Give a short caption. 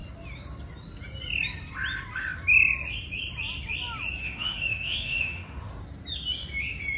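Songbirds singing in bouts of quick, warbling chirps, with short pauses between phrases, over a steady low background rumble.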